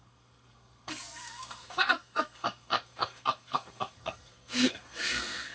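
A man laughing: a quick run of short bursts, about four a second, starting about a second in, then a longer, louder laugh near the end.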